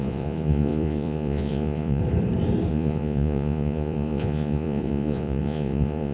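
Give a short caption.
A small pair of scissors trimming patterned paper along the edge of a wooden clothespin, in a run of small, irregular snips.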